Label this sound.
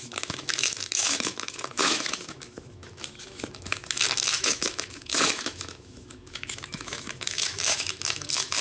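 card pack wrapper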